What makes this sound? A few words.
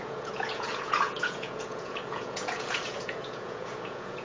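water splashing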